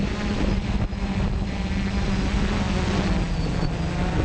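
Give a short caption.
Quadcopter's motors and propellers running steadily, heard from the camera on board, with a constant hum whose higher tones waver up and down as the drone manoeuvres.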